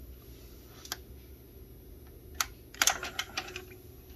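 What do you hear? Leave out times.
About six faint, separate button clicks as the Nakamichi 480 cassette deck's transport keys are pressed to put it into record.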